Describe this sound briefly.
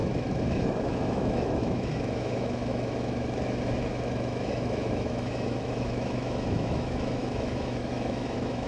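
ATV engine running at a steady low cruising speed as the quad rolls along a gravel trail.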